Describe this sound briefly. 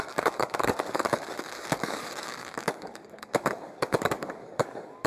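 Aerial fireworks bursting with dense, rapid crackling pops.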